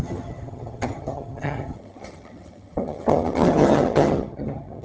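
A person shifting on a mechanic's creeper under a truck: a few knocks, then a scraping rush for about a second near the end as the creeper rolls and scrapes over the concrete floor.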